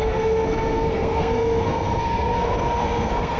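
Electric multiple unit suburban train running, heard from inside the coach: a steady rumble of wheels on rail, with a whine that rises slightly in pitch as the train gathers speed.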